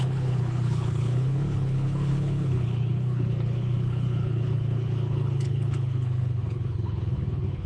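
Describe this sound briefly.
Side-by-side UTV engine running steadily at low revs while driving a trail, its pitch wavering slightly.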